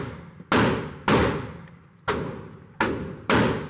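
Six gunshots from other shooters on the range, irregularly spaced about half a second to a second apart, each with a long echoing tail.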